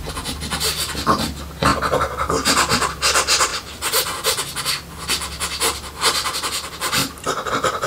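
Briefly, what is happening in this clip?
A man imitating tooth-brushing with his mouth.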